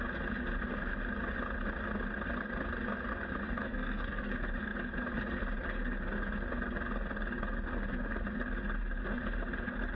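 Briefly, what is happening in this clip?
Panzer I tank's engine running steadily, heard loud and droning from inside the hull.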